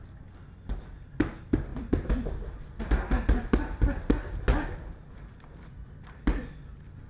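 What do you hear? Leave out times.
Boxing gloves punching a hanging Everlast heavy bag.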